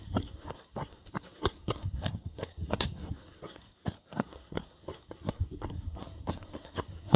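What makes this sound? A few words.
footsteps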